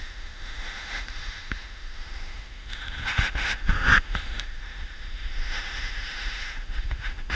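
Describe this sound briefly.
Edges scraping and carving on packed snow during a fast downhill run, with a hiss that swells and fades with each turn and scattered knocks over bumps. Wind buffets the microphone throughout.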